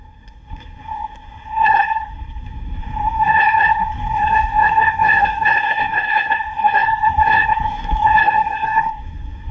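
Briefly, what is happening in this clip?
Downhill mountain bike running fast over a dirt trail: tyre and frame rattle with knocks over bumps, and a disc brake squealing in a steady high tone that comes and goes as the brakes are applied.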